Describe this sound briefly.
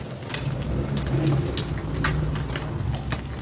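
An egg frying in oil in a non-stick pan, sizzling faintly, with scattered clicks and scrapes of a metal spatula against the pan.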